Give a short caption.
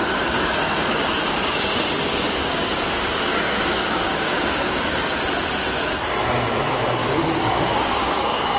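Steady din of a busy model-fair hall: running RC models and a background murmur of voices blend into a dense rumble.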